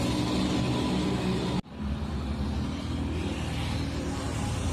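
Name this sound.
truck engine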